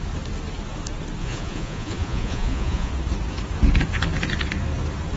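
Soft handling sounds of hands pressing and tucking braided bread dough on a silicone baking mat, with faint small taps and a dull thump about three and a half seconds in.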